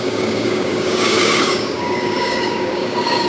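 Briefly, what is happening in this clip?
Twin-turbo diesel truck engine running under way, heard from inside the cab, with a steady whine over the rumble.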